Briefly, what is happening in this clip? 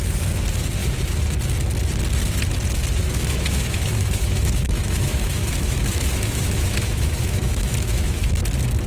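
Steady car engine and tyre rumble heard inside the cabin while driving on a wet road, with rain hitting the windscreen.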